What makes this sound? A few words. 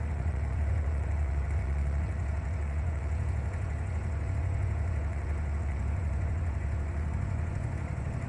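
boat engine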